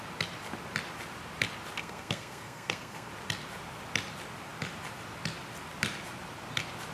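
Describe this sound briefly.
A size one soccer ball being juggled on the foot.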